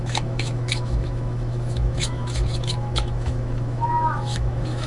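A deck of oracle cards being shuffled by hand: a scatter of soft card flicks and slides, over a steady low hum.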